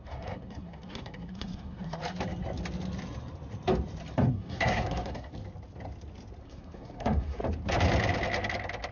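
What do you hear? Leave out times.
Car unloading off a car-transporter trailer.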